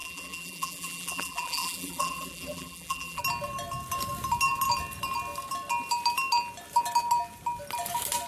Coleja, Portugal - Rebanho de ovelhas Coleja, Portugal.
Rebanho de ovelhas, Coleja, Portugal. Mapa Sonoro do rio Douro. Sheeps herd in Coleja, Portugal. Douro River Sound Map